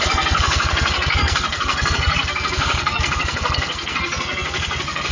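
Engine running at a steady pace with a fast, even low pulse, driving the crop sprayer while its tank mixture of fertiliser and spray is stirred. It gets a little quieter about four seconds in.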